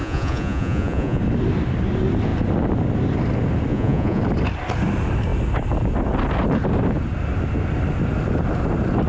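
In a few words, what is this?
motorcycle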